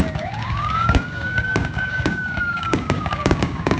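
Fireworks display: a dozen or so irregular sharp bangs and crackles of aerial shells bursting, the loudest about a second in. Beneath them a siren wails, rising in pitch about half a second in and then slowly falling.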